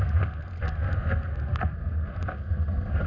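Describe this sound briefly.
Strong wind buffeting a deck-mounted camera microphone as a Laser dinghy surfs downwind in 22–29 knots, a constant low rumble over the rush and hiss of water along the hull, with frequent splashes of spray hitting the deck.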